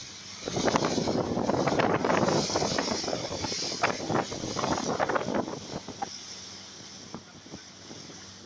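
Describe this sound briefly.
Motorboat engine running steadily at speed, with water rushing past the hull and wind on the microphone.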